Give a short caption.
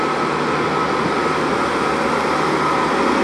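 GWR diesel multiple-unit passenger train running slowly past, growing louder as it approaches.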